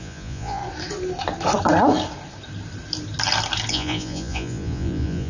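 Oil poured from a pan into a glass jar, a faint trickle with drips as the stream thins out.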